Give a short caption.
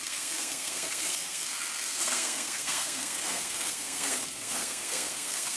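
Pressure washer spraying a high-pressure water jet inside a cattle trailer, a steady loud hiss.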